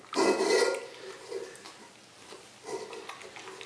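A bear cub eats from a stainless steel bowl. A loud burst of eating noise comes about half a second in, then softer bouts of chewing and slurping.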